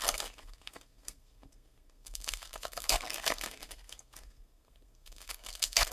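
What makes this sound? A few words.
card pack wrapper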